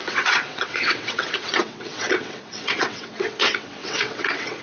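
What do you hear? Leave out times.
Dry paper towel wiping and rubbing over the serger's plastic housing and looper area, in short irregular scrubbing strokes with a few light knocks.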